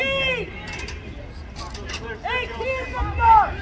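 Unintelligible shouted calls from people at a soccer match. A call comes about a second in, then several more in the second half, the loudest near the end.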